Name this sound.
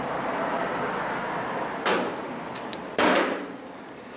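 hand tools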